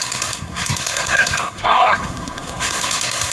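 Airsoft guns firing on full auto: rapid, evenly spaced shots, one burst at the start and another in the last second. Between the bursts a voice calls out briefly.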